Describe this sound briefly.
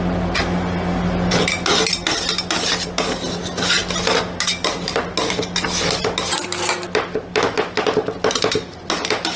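Two metal spatulas chopping and scraping ice cream mixed with crushed cookies and cake on a steel cold plate: rapid, irregular metal clacks in dense runs.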